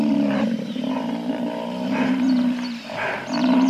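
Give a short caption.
African buffalo lowing.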